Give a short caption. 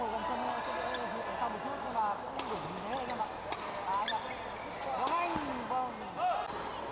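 Badminton doubles rally on an indoor court: sharp racket strikes on the shuttlecock and short squeaks of players' shoes on the court floor, over the voices of spectators in the hall.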